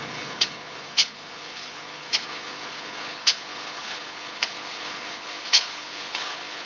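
Thick carrot rice kheer simmering in a pot, with faint, irregular popping clicks from bubbles bursting at its surface, roughly one a second.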